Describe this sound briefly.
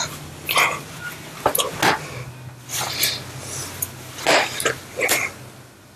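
Hands slapping and clapping against each other and the body while signing in American Sign Language: several sharp slaps.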